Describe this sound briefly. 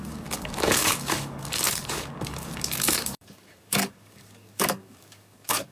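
Hands squeezing and stretching slime, with a dense run of crackling squishes.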